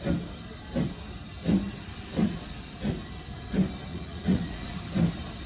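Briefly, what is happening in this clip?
BR Standard Class 9F 2-10-0 steam locomotive working slowly past.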